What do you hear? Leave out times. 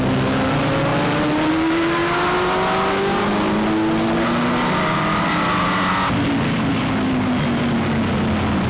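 Several sports motorcycle engines revving as a group of bikes rides through a bend. Their overlapping pitches fall and rise again and again as they shift gears and accelerate away, and the sound is loud throughout.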